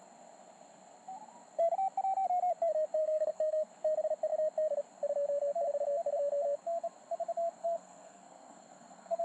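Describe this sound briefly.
Morse code (CW) signals heard on a ham radio receiver: keyed tones near one pitch, with a few other stations at slightly different pitches and steady hiss.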